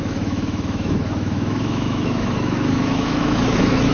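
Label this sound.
motorcycle engine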